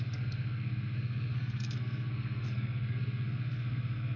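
A steady low hum runs throughout, with a few faint light clicks of a plastic model-kit sprue being handled, a cluster of them about two seconds in.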